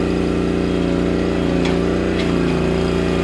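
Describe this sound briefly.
Small engine of a homemade CAD Digger Model 728 mini backhoe running steadily while the backhoe is worked.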